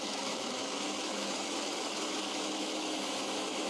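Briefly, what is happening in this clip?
Drag-racing car at full throttle accelerating down the strip.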